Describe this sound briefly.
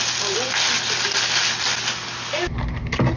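Clear plastic barrier film crinkling and rustling as gloved hands handle it, with a few sharp clicks.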